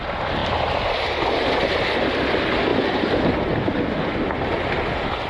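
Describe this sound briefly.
The front tyre of a Mahindra Thar splashing through a shallow stream crossing, water spraying up from the wheel, with wind on the outside microphone.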